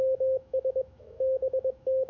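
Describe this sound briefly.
Morse code (CW) on an Icom IC-746PRO HF transceiver tuned to 3.552 MHz in the 80-metre band: a single tone of about 550 Hz keyed in quick dits and dahs.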